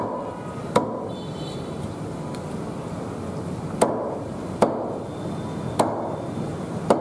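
Cleaver chopping through softshell turtle meat on a thick wooden chopping block: two sharp chops, a pause of about three seconds, then four more, over steady background noise.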